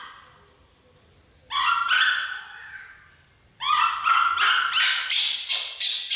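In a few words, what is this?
monkey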